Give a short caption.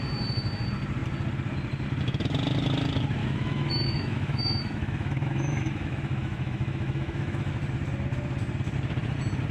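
A motor vehicle engine running steadily, with a constant low hum, and voices faintly in the background.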